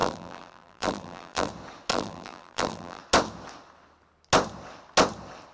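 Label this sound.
pistol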